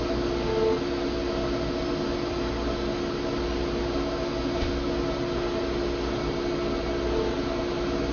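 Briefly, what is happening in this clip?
Steady mechanical hum of workshop machinery running, with a few brief higher tones.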